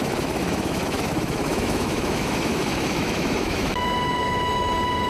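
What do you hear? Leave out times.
Helicopter running, a loud, steady mix of rotor and turbine noise that starts suddenly after a brief quiet moment and changes abruptly several times between shots.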